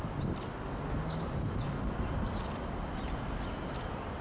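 A small bird twittering in a quick run of short high chirps that stops about three and a half seconds in, over the steady low rumble of an approaching Class 66 diesel freight locomotive and its wagons.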